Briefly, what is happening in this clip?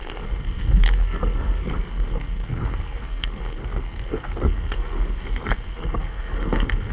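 Water lapping and splashing against the bow of a small paddle craft under way, with scattered short knocks and splashes, over a low rumble of wind buffeting the microphone.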